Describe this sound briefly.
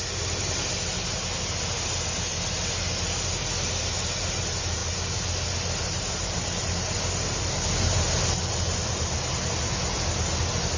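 Steady compressed-air hiss of a DeVilbiss gravity-feed spray gun with a 1.4 mm tip, laying zinc chromate primer, over the steady low hum of the paint booth's ventilation.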